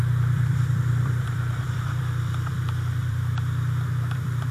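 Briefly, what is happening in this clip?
A fire engine's motor runs steadily as a low hum, with scattered clicks, scrapes and rustles of gear moving against the helmet camera.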